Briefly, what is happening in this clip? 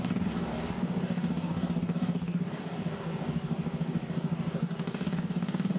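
A siren wailing.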